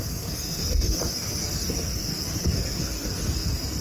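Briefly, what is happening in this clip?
Outdoor ambience: a steady high-pitched insect drone over wind rumbling on the microphone, with a few light knocks.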